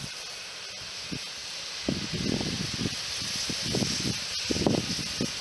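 Steam hissing steadily from the SNCF 140 C 2-8-0 steam locomotive 140C314, with a few irregular low puffs about one and a half, three and a half and four and a half seconds in.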